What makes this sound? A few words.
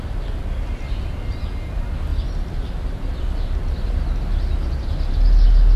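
birds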